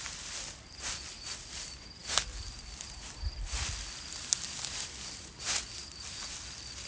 Soundscapes > Nature
Footsteeps on grass and crickets
Date and Time: 16/05/2015 21h08 Venue: Moreira do Lima, Ponte do Lima Sound type: Sound signal – Recorded with the purpose of capturing footsteps on the grass - background sounds characteristic of the natural environment. Type of microphone used: Iphone 14 omnidirectional internal microphone (Dicafone was the application used) Distance from sound sources: I recorded with my phone in my hands while walking, so 1 meter approximately
night, crickets, nature, steeps